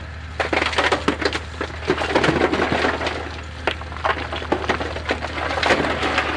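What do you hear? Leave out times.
Kubota mini excavator's engine running steadily while its bucket scrapes and crashes through a pile of rocks and drops them into the mini truck's steel bed. Loud clattering and crunching of stone comes in three bursts.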